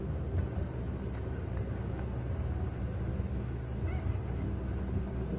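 Mother Shih Tzu licking her newborn puppy: a run of soft, wet clicking sounds, with one brief high whimper about four seconds in. A steady low hum sits underneath.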